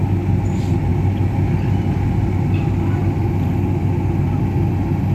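Steady low drone of an idling engine: one constant low hum under an even low rushing noise, unchanging throughout, with a faint click about half a second in.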